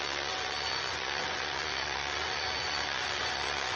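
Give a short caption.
Table saw with a circular blade running and cutting through polyurethane faux-stone panels: a steady motor and blade whine with cutting noise.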